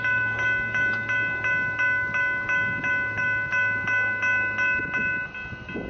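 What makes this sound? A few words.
freight train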